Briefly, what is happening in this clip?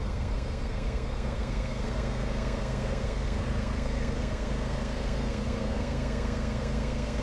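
Honda Africa Twin's 1,100 cc parallel-twin engine pulling steadily at road speed, under a constant rush of wind noise on the handlebar-mounted camera's microphone.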